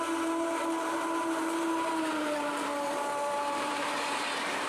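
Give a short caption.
WAP-4 electric locomotive approaching at speed.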